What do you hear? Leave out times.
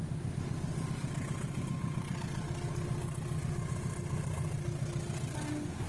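Diesel locomotive hauling a passenger train past at close range.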